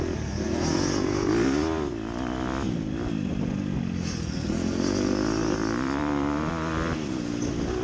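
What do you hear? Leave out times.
Motocross dirt bike engine heard from on board, revving up and down repeatedly as the rider works the throttle and gears around the track.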